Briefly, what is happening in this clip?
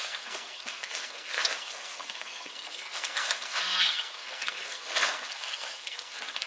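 Fresh green leaves and stems being cut and handled on a tarp: a run of crisp snaps and crackles with leaf rustling.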